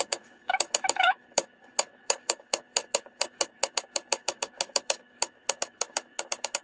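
Kitchen knife slicing a banana into rounds on a wooden chopping board: a rapid, even series of sharp taps as the blade hits the board, about five or six a second.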